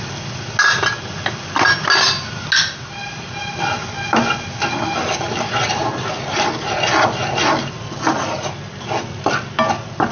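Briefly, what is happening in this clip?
Spatula stirring and scraping a masala of onion-garlic-ginger paste and spice powders around a kadhai as it fries in oil, with a steady sizzle underneath.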